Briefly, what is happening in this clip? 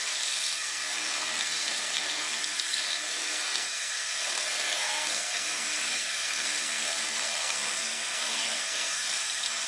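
Electric angle grinder grinding a steel machete blank.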